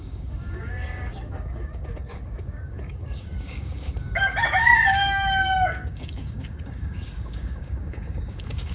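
A chicken crowing once, about halfway through: a call of about a second and a half ending in a held note, with soft clucking before it and faint short high chirps around it.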